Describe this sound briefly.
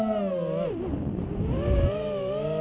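A six-inch FPV quadcopter's brushless motors (Emax ECO II 2207 1900KV) and three-blade propellers whining. The pitch rises and falls with the throttle.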